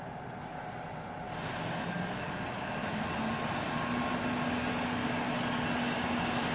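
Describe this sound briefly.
Diesel shunting locomotive running and drawing nearer, with a steady engine drone.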